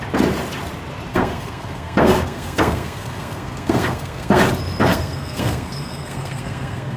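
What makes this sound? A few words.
broom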